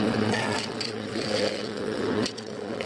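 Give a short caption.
Steady rushing noise of traffic on a nearby road.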